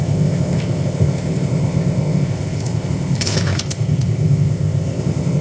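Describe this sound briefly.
Wooden toy subway train's wheels rolling along wooden track.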